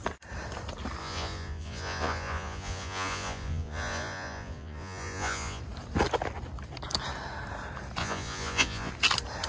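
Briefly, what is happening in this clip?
A hiker's footsteps on a rocky dirt trail: irregular crunches and scuffs of boots on stones and gravel over a steady outdoor hiss.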